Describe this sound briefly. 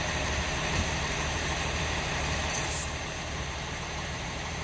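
A vehicle engine idling steadily with a low hum.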